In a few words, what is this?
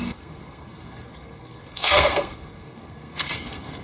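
3D printer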